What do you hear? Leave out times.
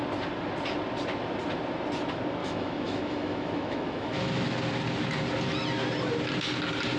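Steady rushing noise with a low hum inside a railway sleeper carriage.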